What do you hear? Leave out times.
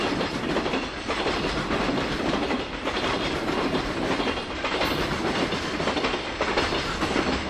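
A loaded container freight train of Koki flatcars rolls past close by, its wheels clattering over the rail joints in a dense, rapid clickety-clack.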